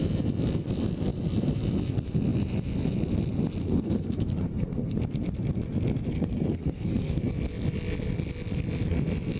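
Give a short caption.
Heavy wind buffeting on a helmet-mounted GoPro's microphone while riding a motorcycle at road speed: a dense, steady rumble with a faint steady engine note beneath it.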